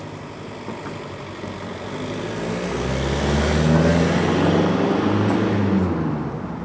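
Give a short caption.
A motor vehicle driving past close by.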